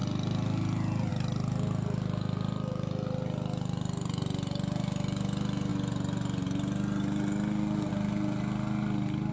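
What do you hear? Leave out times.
Petrol walk-behind lawn mower engine running steadily at a constant pitch while cutting grass.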